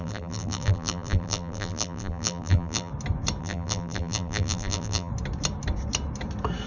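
Goodman furnace pressure switch clicking rapidly, about four or five clicks a second, as air is blown into and sucked out of its hose. The diaphragm snaps the contacts open and closed, so the switch is cycling freely and is not stuck.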